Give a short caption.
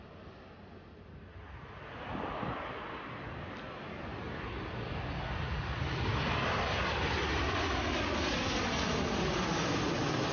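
Jet airliners on landing approach passing low overhead, two passes: each swells to a loud jet roar and fades. During the first a high engine whine falls in pitch as the plane goes by.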